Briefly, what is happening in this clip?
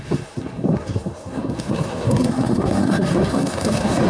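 Radio-controlled model airplane's engine and propeller droning as it flies past.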